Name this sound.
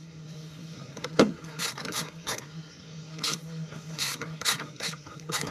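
ratchet wrench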